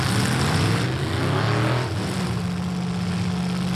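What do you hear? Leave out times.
Demolition derby cars' V8 engines revving hard, their pitch rising and falling again and again as the cars accelerate and back off.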